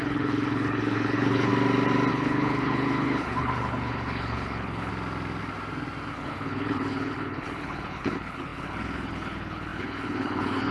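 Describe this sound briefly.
Royal Enfield Interceptor 650's parallel-twin engine under way.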